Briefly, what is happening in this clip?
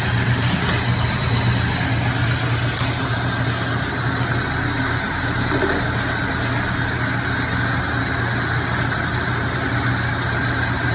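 Homemade magnet-and-flywheel rig running steadily, its 5 kg flywheel and magnet crank arms spun by a small 12 V DC electric motor, giving an even low hum.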